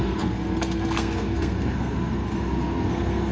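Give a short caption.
Mack LE rear-loader garbage truck running steadily, its hydraulic packer cycling to compact tree branches in the hopper.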